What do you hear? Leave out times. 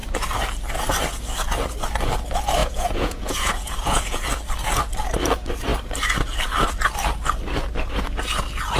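Close-miked crunching and chewing of shaved frozen milk ice, many irregular crunches in quick succession, with a metal spoon scraping through the ice in a glass bowl. A steady low hum runs underneath.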